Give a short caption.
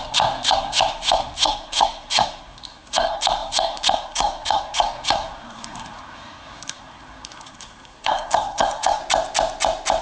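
Kitchen knife slicing myoga thinly on a ginkgo-wood cutting board.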